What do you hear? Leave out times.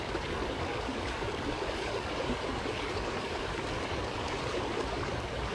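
River water rushing and flowing steadily.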